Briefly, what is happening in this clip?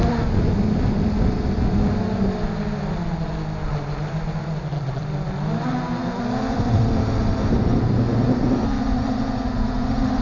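Brushless motors and propellers of an MJX Bugs 3 (Force 1 F100 Ghost) quadcopter humming in flight, the pitch dropping and rising several times as the throttle changes. Wind buffets the drone's onboard microphone.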